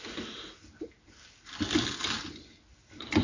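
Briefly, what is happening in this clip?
Spiral retaining ring being slid by hand around the groove inside a metal bore: faint, irregular metal clicks and scrapes as it is worked into place.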